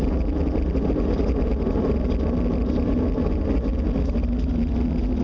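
A loud, steady low rumbling drone of the kind reported as a mysterious 'strange sky sound', likened to a tornado that never moved. A humming tone comes up in it near the end.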